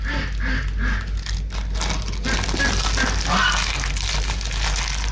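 Clear plastic packaging of an oral dosing syringe crinkling and tearing as it is twisted and pulled open by hand, getting louder from about one and a half seconds in.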